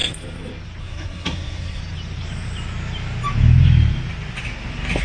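Resort shuttle train's engine running with a steady low hum while the train creeps forward, swelling briefly into a louder low rumble about three and a half seconds in.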